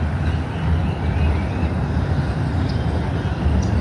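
Electric trolling motor pushing a small boat at low speed: a steady low hum and rumble with water noise, and a few faint ticks near the end.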